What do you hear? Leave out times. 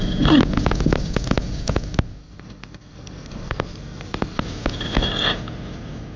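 Sounds picked up underwater.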